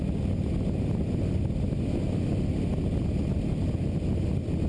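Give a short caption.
Motorcycle engine running steadily at cruising speed, with rushing wind noise over it.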